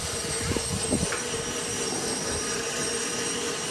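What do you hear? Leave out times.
High-speed blender running steadily, blending soaked cashews and water into a smooth sauce.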